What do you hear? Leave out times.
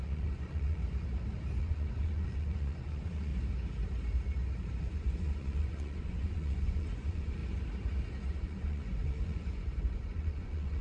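Freight train cars rolling through a street grade crossing: a steady low rumble of steel wheels on the rails.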